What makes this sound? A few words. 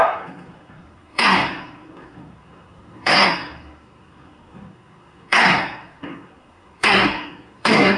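percussive strikes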